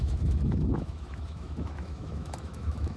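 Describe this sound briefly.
Footsteps crunching on gravel while wind rumbles on the microphone.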